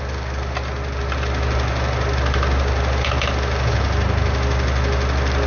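A few scattered keystrokes on a computer keyboard, as someone logs in at the Windows lock screen, over a steady low hum.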